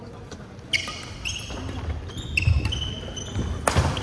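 Badminton doubles rally: court shoes squeaking briefly on the hall floor several times, and racket strikes on the shuttlecock, about a second in and again near the end.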